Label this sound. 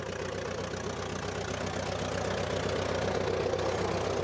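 tractor engine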